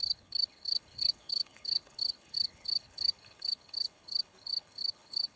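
A cricket chirping in a steady, even rhythm, about three high-pitched chirps a second. There is a short burst of noise near the end.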